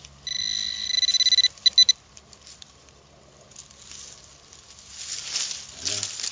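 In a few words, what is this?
pinpointer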